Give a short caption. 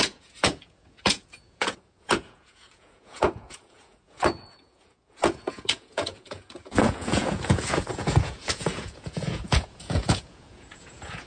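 A hatchet chopping firewood into kindling on a wooden chopping block.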